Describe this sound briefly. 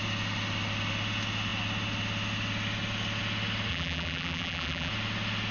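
Off-road 4x4's engine running steadily at idle.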